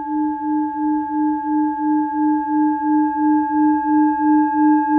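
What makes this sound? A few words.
ringing tone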